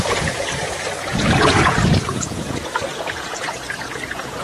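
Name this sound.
ocean waves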